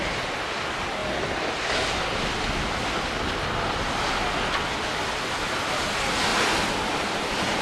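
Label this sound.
boat engine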